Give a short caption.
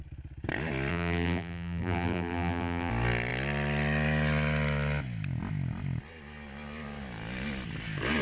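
Enduro dirt bike engine revving hard in repeated bursts, its pitch climbing and falling with the throttle as it claws up a steep sandy slope, with a few sudden breaks between the bursts.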